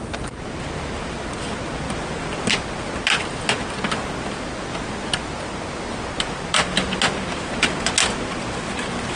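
Plastic snap clips on the bottom case of a Dell Chromebook 11 3180 popping loose as the case is pried off: a scattered series of sharp clicks in two clusters, about two and a half seconds in and again around six and a half to seven and a half seconds in.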